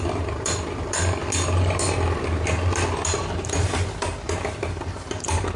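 Two metal-wheeled Beyblade spinning tops, Meteo L-Drago and Galaxy Pegasus, clashing again and again as they spin in a clear plastic stadium. The hits come as sharp, irregular metallic clicks, about two or three a second, over a low steady hum.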